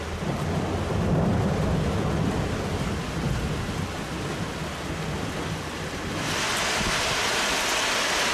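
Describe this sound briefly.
Steady rain pouring down.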